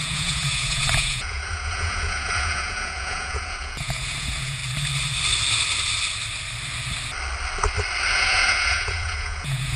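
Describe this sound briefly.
Wind rushing over the microphone while snowboards slide and scrape over packed snow, with occasional short knocks from bumps in the run.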